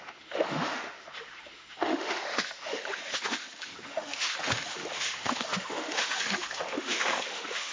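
Footsteps wading through a shallow, rocky stream in sandals: irregular splashes and sloshing over the running water, getting louder about two seconds in.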